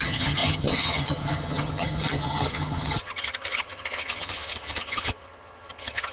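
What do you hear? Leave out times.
Irregular clicks, taps and scraping of a straightened wire coat hanger and a hand working among cables and metal fittings, fishing stuck wires out of a cavity.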